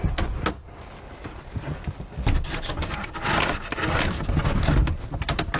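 Foil-taped foam-board cover box being handled and lowered into place: faint, scattered taps and light knocks with soft scraping rustles.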